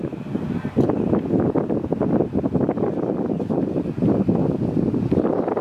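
Wind buffeting the microphone: a loud, uneven rushing noise that swells and dips throughout.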